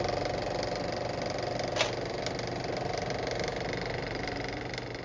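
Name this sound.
machine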